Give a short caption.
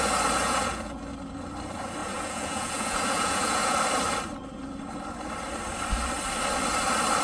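Eureka PowerSpeed vacuum cleaner's motor running with an airy whine that surges in a regular cycle.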